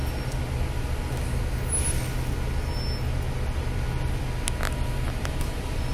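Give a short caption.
Steady low rumble inside a moving city bus.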